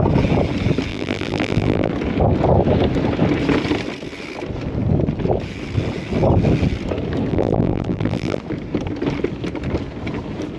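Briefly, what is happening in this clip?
Mountain bike riding over rough sandstone slickrock: tyres rumbling and the bike clattering and thumping irregularly over square-edged rock steps, with wind noise on the microphone.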